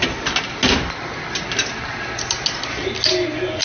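Glass display case being opened and a pistol lifted out: a sharp knock about a second in, a few light clicks and taps, and another sharp click near the end.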